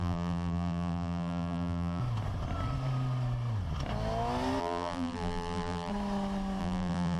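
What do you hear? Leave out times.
Suzuki GSX-R600's inline-four engine running while the motorcycle is ridden.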